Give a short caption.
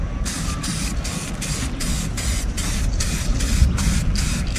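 Aerosol rattle can of 2K clear coat, its hardener activated, spraying onto an outboard motor cowling.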